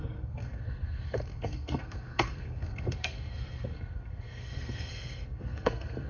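Scattered small plastic clicks and taps, about half a dozen at irregular intervals, as the cassette door of a Cricket talking doll is worked against its hinge prongs while being fitted into place.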